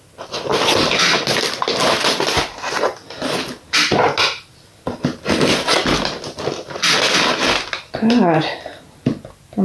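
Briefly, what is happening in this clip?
Scissors and a knife cutting through packing tape on a cardboard box, with the cardboard flaps tearing and rustling and tissue paper crinkling, in irregular bursts with short pauses.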